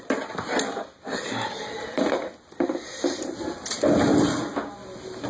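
Handling noise from unpacking a hot water dispenser: a few sharp clicks and knocks as the chrome faucet and its parts are handled and set down, with a brief louder scuffing sound about four seconds in.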